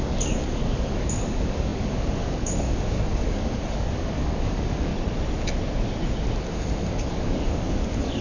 Right next to a bridge that passes over the creek at Tanyard Creek Trail. People are traveling over the bridge on the right side, and water can be heard faintly over the sound of trees blowing in the wind. Birds and traffic create sounds in the distance. A low cut was added in post.
[Tascam Dr-100mkiii & Primo Clippy EM-272]